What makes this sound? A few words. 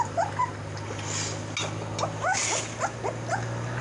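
puppy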